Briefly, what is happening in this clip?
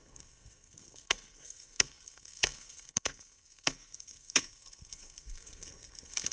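An axe chopping into a dead tree.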